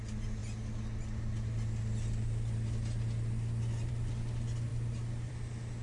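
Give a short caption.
Mercedes-Benz Actros MP1 2643 truck, with its V6 diesel, heard from inside the cab while driving: a steady engine drone with road and tyre noise.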